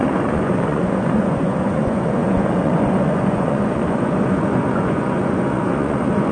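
Fresh Breeze Monster two-stroke paramotor engine and its propeller running steadily at cruise power in flight, a constant drone mixed with rushing wind.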